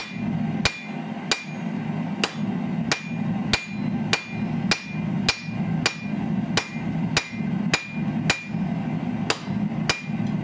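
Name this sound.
hammer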